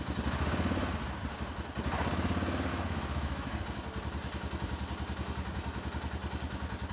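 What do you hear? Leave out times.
2007 Arctic Cat 650 H1 ATV's single-cylinder engine idling steadily.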